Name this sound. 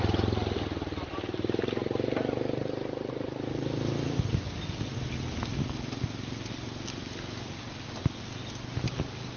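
river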